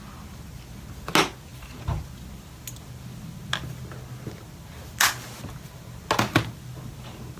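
Sharp clicks and taps of makeup being handled, a brush and eyeshadow palette knocked and set down. The two loudest come about four seconds apart and a quick run of three near the end, over a low steady hum.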